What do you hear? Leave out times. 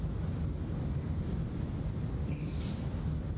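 Loud, steady rumbling noise with hiss, unbroken throughout, with no clear speech in it.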